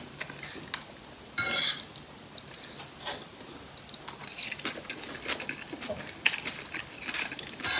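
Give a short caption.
Close-up eating sounds of a man eating noodles.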